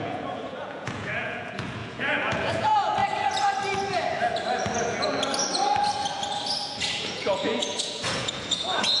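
Indoor basketball game on a hardwood gym floor: a ball bouncing as it is dribbled, sneakers squeaking on the boards, and players' voices ringing in the large hall.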